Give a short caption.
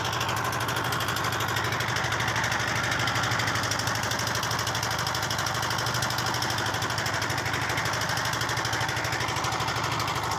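A motorboat's engine running steadily with an even low drone, heard from on board the moving boat.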